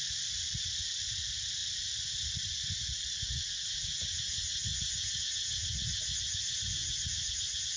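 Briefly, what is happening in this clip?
Steady, continuous high-pitched chorus of insects with a fine rapid pulse, over an uneven low rumble.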